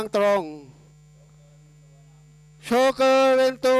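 Race commentator calling a horse race in long, drawn-out phrases: one phrase trails off about half a second in, and another starts about three seconds in. Under it runs a steady electrical hum from the recording, which is all that is heard in the gap between.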